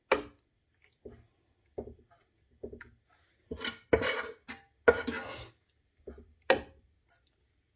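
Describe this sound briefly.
A metal spoon scraping and knocking against a baking tray while spooning and spreading meat sauce.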